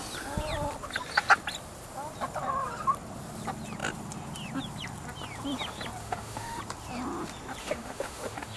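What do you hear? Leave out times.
A flock of backyard hens clucking and calling again and again as they feed, with many quick sharp taps of beaks pecking at food in a metal saucepan.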